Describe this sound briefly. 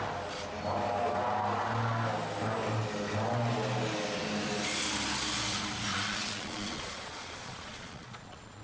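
Renault Premium 370 truck's diesel engine running as it drives slowly past, its revs rising and falling.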